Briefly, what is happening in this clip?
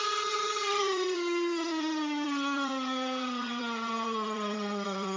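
E57 motor siren sounding the test signal.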